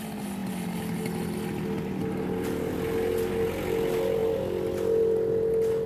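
Backpack brush cutter's petrol engine running at cutting speed, a steady engine drone that grows somewhat louder partway through.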